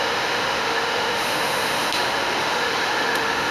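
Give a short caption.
Steady fan-like hiss of background noise.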